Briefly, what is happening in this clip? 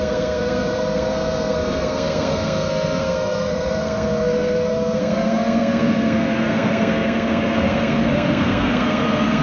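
FPV quadcopter's electric motors and propellers whining steadily, picked up by the camera riding on the drone, with air rushing past.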